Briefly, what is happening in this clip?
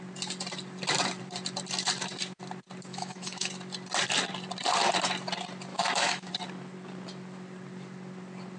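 A foil hockey card pack and its cards being handled.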